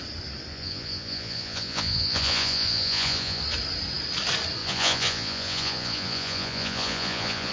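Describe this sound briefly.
Insects buzzing in one steady, high-pitched drone, with a few scattered rustles and clicks.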